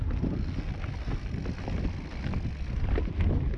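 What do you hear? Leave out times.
Wind buffeting a helmet- or bike-mounted action camera's microphone, with scattered rattles and knocks of a mountain bike rolling over a rough dirt trail.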